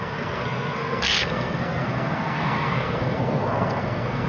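Steady outdoor background rumble and hiss, with a short sharper hiss about a second in.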